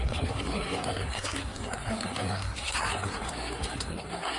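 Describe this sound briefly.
Shallow lake water splashing a few times as a person wading among pebbles scoops up and tosses handfuls of water.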